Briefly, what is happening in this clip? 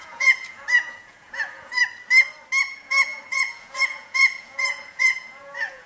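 Hawaiian goose (nene) calling close up.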